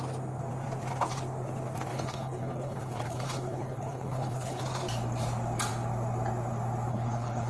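Knife slicing a cured sausage on a stone cutting board, with a few faint taps as the blade meets the board, over a steady low hum.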